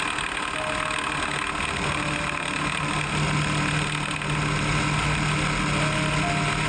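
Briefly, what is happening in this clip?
Light aircraft's propeller engine running at takeoff power, with wind rushing past, through a takeoff roll on grass and lift-off.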